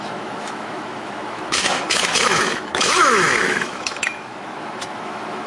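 Impact wrench hammering on a lawnmower engine's flywheel nut in two loud bursts from about one and a half to three and a half seconds in, its pitch falling as it spins down, as the nut breaks loose.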